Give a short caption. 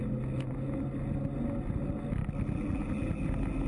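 Loud, steady wind noise on a bike-mounted camera's microphone as an e-mountain bike descends a paved mountain road at speed, with a low wavering hum underneath.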